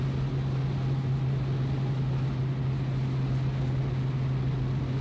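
A convertible car cruising at a steady speed with the top down: a steady engine drone over wind and road noise.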